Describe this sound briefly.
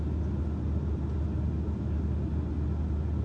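Steady cabin noise inside an Embraer E175 airliner in flight: a constant low drone of the GE CF34 turbofan engines and rushing air, heaviest in the deep low end, with no change in pitch or level.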